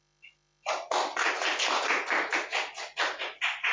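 Light hand clapping welcoming a speaker, distinct claps at about four a second, starting about a second in.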